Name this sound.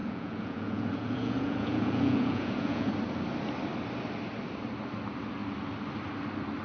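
traffic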